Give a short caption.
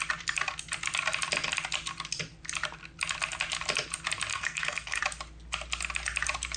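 Continuous typing on a backlit computer keyboard: dense, quick runs of key clicks broken by short pauses.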